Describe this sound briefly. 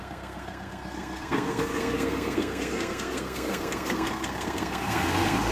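Kubota 4x4 tractor's diesel engine running under load as it drives a rotavator through ploughed soil, its PTO set to the 750 speed.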